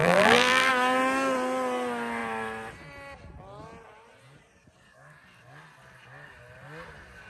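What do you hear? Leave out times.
Two-stroke snowmobile engines at full throttle.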